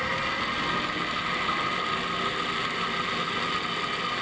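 Viceroy TDS6 bowl-turning lathe running at its top speed setting, just short of 1,500 RPM, its three-phase motor driven by a single-phase inverter: a steady whine, with a lower tone creeping up slightly in the first second as it settles at full speed.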